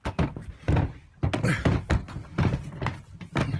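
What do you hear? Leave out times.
Plastic portable toilet being lifted and knocked into place among wooden cabinetry and a plastic storage box.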